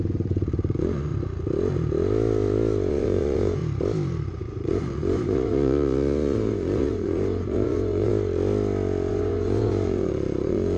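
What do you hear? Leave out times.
Two-stroke dirt bike engine running hard, its revs rising and falling again and again as it is ridden along a rutted dirt trail.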